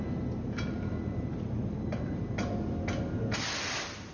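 Medical oxygen cylinder valve being opened with a cylinder key: a few brief hisses of escaping oxygen, then one loud hiss lasting about half a second near the end.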